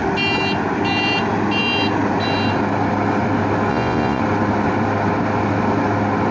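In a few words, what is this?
combine harvester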